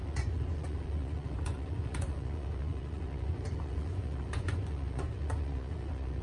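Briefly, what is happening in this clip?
Metal spoon clinking against the rim of a steaming pot and an aluminium strainer bowl as soft boiled tomatoes are lifted out one at a time, a dozen or so scattered clinks.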